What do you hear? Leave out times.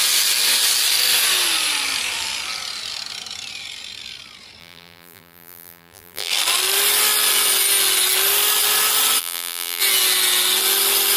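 Corded angle grinder running against steel stock, scouring rust off to get it clean for welding, its whine dipping as it is pressed into the work.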